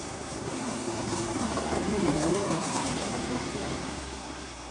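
Car engine passing by, growing louder to a peak about halfway through and then fading away.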